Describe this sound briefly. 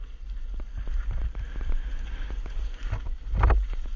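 Mountain bike riding down a wet gravel and dirt trail, heard through a helmet-mounted action camera: wind rumbling on the microphone, tyre noise on the gravel and frequent sharp knocks from the bike over bumps.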